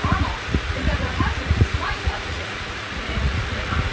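Comfort Zone 8-inch high-velocity fan running, its airstream buffeting the microphone in irregular low rumbles over a faint steady motor hum.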